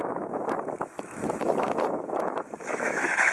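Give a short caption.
Wind buffeting the microphone over the rumble and rattle of bicycle tyres rolling on paving stones, with scattered small clicks.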